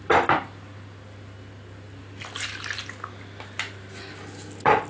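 Milk being poured into a mixing bowl of risen yeast and oil: loud short splashes twice in quick succession near the start and once more near the end, with quieter liquid sounds between.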